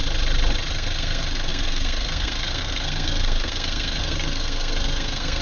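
Toyota Lucida's turbodiesel engine idling steadily, heard from beneath the car.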